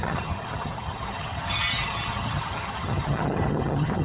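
Low rumble of street traffic and truck engines, with a brief high-pitched tone about two seconds in.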